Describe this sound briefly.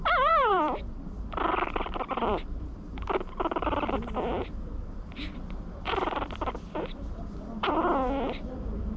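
Newborn Maltese puppies babbling in their sleep: about eight short, squeaky whines and grunts, several of them sliding downward in pitch.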